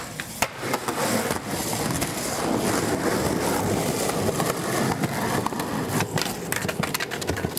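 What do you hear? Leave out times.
Skateboard wheels rolling over rough concrete, with sharp knocks of the board hitting the ground and a ledge.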